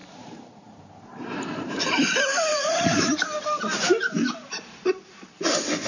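A woman sobbing, with wavering, breaking cries and gasping breaths, starting about one and a half seconds in.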